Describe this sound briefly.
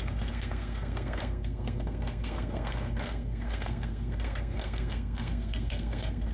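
A sheet of paper being folded and creased by hand into a paper airplane: irregular soft crinkles and clicks.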